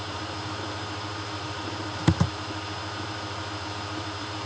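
Steady low hum and hiss of background noise picked up by a computer's microphone, with one brief low thump a little after halfway.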